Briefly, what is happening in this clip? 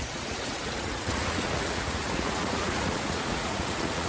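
Heavy rain pouring down onto a flooded street, with the hiss of rain mixing with rushing floodwater.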